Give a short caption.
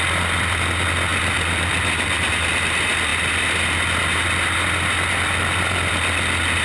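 Racing kart's single-cylinder engine running at speed, heard from a camera mounted on the kart itself, mixed with wind rushing over the microphone. The sound is a loud, steady drone with no clear rises or falls.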